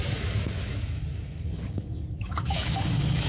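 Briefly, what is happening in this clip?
Steel axe blade rubbed back and forth on a wet sharpening stone.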